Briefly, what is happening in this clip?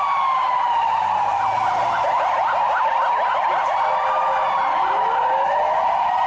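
Several ambulance sirens sounding at once.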